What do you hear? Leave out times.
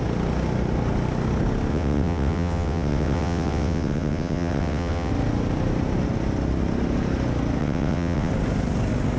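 Go-kart engine running at racing speed.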